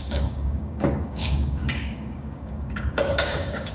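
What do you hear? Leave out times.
Ratchet wrench with an 8 mm socket clicking faintly in short, irregular runs as the bolts of a scooter's engine side cover are undone.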